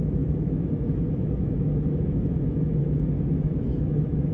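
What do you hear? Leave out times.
Steady, deep drone of engine and airflow noise inside a jet airliner's cabin, heard from a window seat during the approach to landing.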